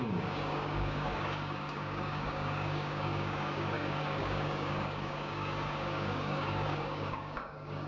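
A steady, loud drone on the recording: an even hiss with a low hum underneath, briefly dipping in level near the end. This is the background drone that heavily marred the recording and was only partly filtered out.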